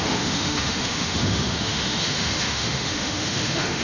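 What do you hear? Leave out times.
Steady industrial noise from overlay welding machines laying chromium carbide hardfacing onto steel wear plate, with the hiss of the welding arcs.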